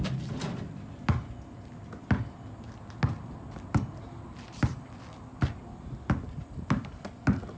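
Basketball bouncing on an asphalt driveway as it is dribbled: about ten sharp single bounces, roughly one a second, some a little closer together.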